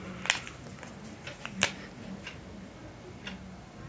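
A few sharp clicks from a whiteboard marker being handled and uncapped, the loudest right at the start and another nearly two seconds in, over quiet room tone.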